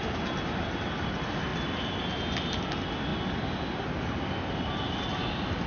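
Steady din of city traffic heard from high above: a continuous rumbling hiss with faint high tones running through it.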